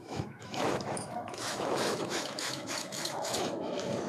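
Irregular rustling and rubbing strokes of long hair being handled and pulled through the fingers close to the microphone.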